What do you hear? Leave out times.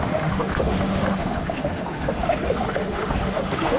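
River water running: a steady rush of current, with a few faint ticks on top.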